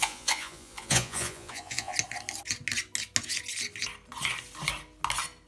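Metal spoon stirring a thick homemade glue paste in an enamel saucepan: a rapid, irregular run of scrapes and clinks against the pan's sides and bottom.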